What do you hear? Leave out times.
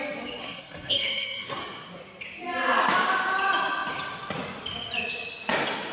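Badminton rackets striking a shuttlecock during doubles rallies: a string of sharp hits echoing in a large hall, with players' voices in between.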